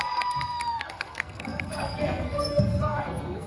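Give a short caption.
Basketball game on a hardwood gym floor: sneakers squeaking sharply as players cut and stop, with the ball bouncing on the boards, all echoing in the hall.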